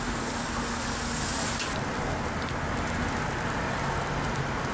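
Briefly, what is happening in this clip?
Batter sizzling steadily in hot cast-iron fish-shaped bread (bungeoppang) molds.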